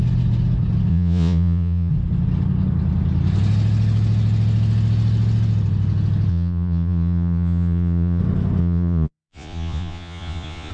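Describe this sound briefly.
1969 AMC Rebel's 290 V8 running under way, heard from inside the cabin with a steady engine note.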